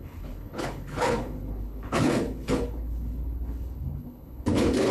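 Knocks and scrapes from handling a microwave oven being opened up, four separate knocks followed by a longer, louder rattling clatter near the end.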